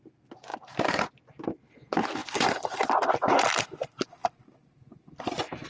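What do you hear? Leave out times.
Trading card box and pack wrappers being handled and torn open: crinkling, crackling and tearing of wrapping and card stock in irregular bursts.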